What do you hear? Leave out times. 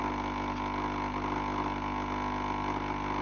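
Capsule coffee machine's pump running with a steady hum while it pours a stream of frothy, milky coffee into a ceramic mug.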